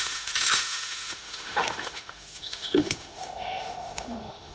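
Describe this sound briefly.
Long wooden poles beating the branches of an olive tree, each strike a sharp knock or swish with a burst of leaf rustle and olives pattering down. The strikes come irregularly, about half a dozen of them.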